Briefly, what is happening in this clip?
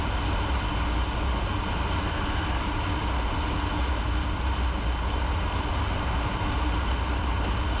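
Motorcycle being ridden at a steady speed: the engine's even hum over heavy rumbling wind and road noise.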